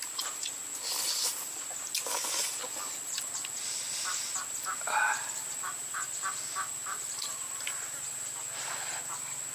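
Eating sounds from biting and chewing soft, gelatinous buffalo leg, with sharp clicks of chopsticks and bone. A little past the middle comes a run of short repeated calls, about three a second.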